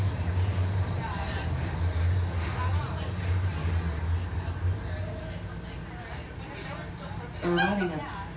Soundscapes > Urban
TTC Subway Line 1 Ambience - Museum to Union
TTC Subway train ride from Museum to Union. Ambience, including next station announcements. Recorded with iPhone 14 Pro Max, on September 13 2025.
ambience, announcement, subway, toronto, transit, ttc, voices